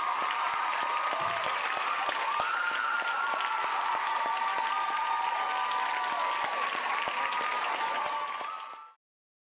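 Audience clapping and cheering, with sustained shrill voices over dense applause. It fades out quickly about nine seconds in.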